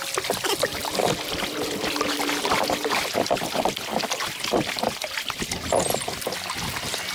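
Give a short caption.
Sea kayak paddle blades dipping into and splashing through the water, stroke after stroke, in an irregular run of splashes and drips.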